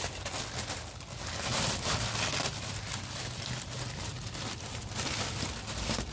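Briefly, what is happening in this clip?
Clear plastic bag crinkling and crackling continuously as a bichon frisé tears at the wrapping around an artificial pine wreath, with many sharp crackles.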